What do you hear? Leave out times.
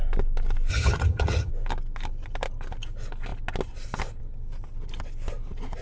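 Wooden chopsticks scraping and clicking against a plastic bento tray as the last of the food is picked up, in many short irregular strokes over a steady low hum.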